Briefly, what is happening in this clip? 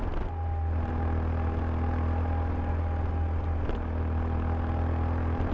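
Bajaj Pulsar 200 DTSi's single-cylinder engine with its stock exhaust, running steadily under way at cruising speed.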